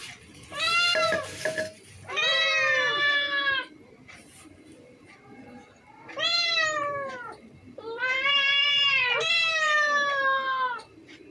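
Two kittens meowing, about seven drawn-out meows in turn, the longest running over two seconds, each falling off in pitch at the end. A brief knock comes about a second in.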